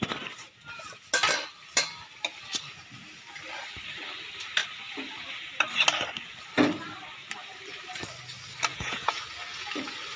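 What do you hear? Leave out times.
Metal spatula scraping and knocking around an aluminium karahi as thick jackfruit curry is scooped out and dropped into a stainless steel bowl.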